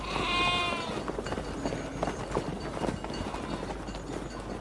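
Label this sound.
sheep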